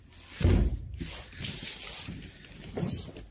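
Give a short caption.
Cardboard box holding a vacuum cleaner being handled and turned around on a tiled floor.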